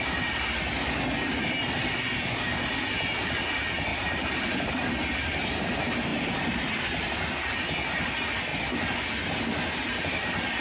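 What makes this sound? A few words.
diesel train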